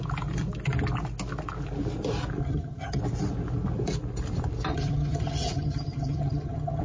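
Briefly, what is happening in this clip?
Kitchen work sounds. A wooden spoon stirs cubes of taro in a steel pot, clicking and knocking. Later comes water running at a stainless steel sink, with clinks of a metal strainer and bowl.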